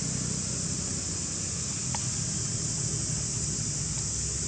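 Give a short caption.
Steady, high-pitched drone of a forest insect chorus, with a low rumble underneath and a couple of faint ticks.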